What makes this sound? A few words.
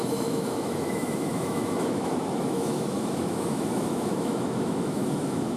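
train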